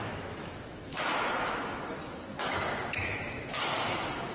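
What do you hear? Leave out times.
A long badminton rally.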